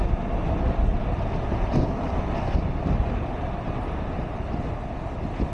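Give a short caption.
Wind rushing over the microphone of a riding motorcycle, over the steady running of a Yamaha NMAX 155 scooter's single-cylinder engine at cruising speed.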